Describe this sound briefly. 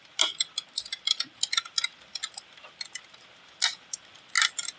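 Raindrops and drips tapping on a hard surface.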